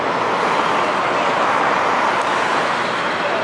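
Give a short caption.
Midtown Manhattan street traffic with car horns honking.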